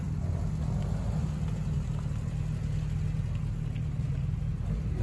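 A car engine running steadily with a loud, low rumble.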